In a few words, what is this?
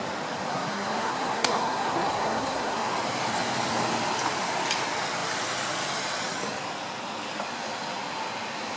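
rain ambience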